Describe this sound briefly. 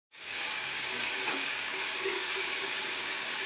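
Bathroom sink faucet running steadily into the basin.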